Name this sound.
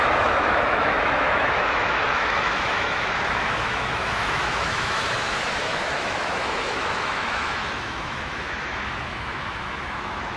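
jet engine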